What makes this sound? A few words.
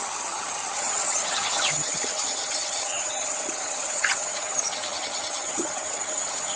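insects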